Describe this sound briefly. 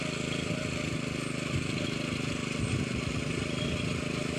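Walk-behind power tiller's engine running steadily under load as it churns through a flooded paddy field.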